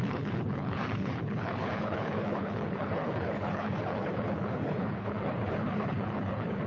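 Nuclear bomb test blast: a loud, steady rumble that starts suddenly out of silence, with crackling in the first second or so.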